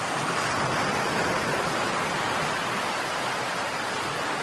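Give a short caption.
Sea waves washing, with wind buffeting the microphone.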